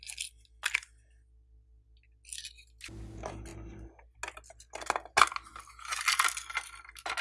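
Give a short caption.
A small plastic case handled and opened with scattered clicks and crinkles.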